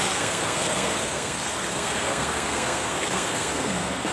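Sea surf washing against coastal rocks at high tide, a steady, even rush of water.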